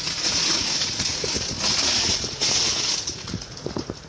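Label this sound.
plastic bag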